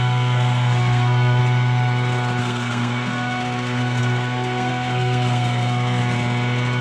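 Troy-Bilt 27cc two-stroke gas leaf blower running at a steady speed while blowing leaves.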